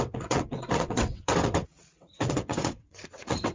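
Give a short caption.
Hammering on timber: sharp knocks in quick runs of three or four with short pauses between, as the wooden door-frame rails are knocked into place between the posts.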